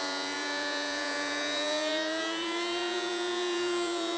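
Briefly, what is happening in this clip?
DeWalt two-speed benchtop thickness planer running with a steady whine.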